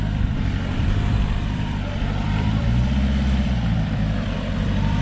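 Land Rover Defender 110's 2.4 TDCi four-cylinder turbo-diesel engine pulling under load as the truck crawls up a rocky slope, its note holding fairly steady with small rises and falls.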